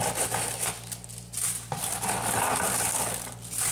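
Packaging being handled: irregular crinkling and rustling of wrapping, with small clicks and knocks.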